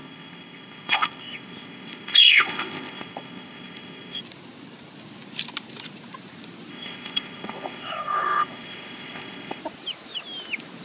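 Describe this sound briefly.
Backyard hens clucking in short bursts.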